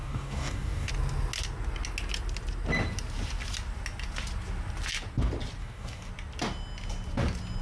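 Mercedes CLS55 AMG's supercharged V8 idling with a low, steady exhaust rumble, through a custom exhaust with the resonators and secondary cats removed and cutouts fitted. Scattered sharp clicks and knocks sound close by, the loudest about four and a half seconds in.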